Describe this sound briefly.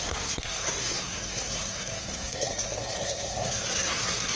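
Muddy floodwater running fast and steadily through a net fish trap.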